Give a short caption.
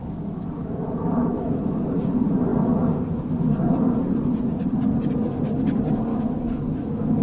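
A puppy panting in uneven swells.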